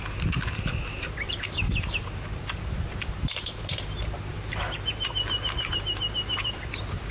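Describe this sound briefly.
Wild birds chirping.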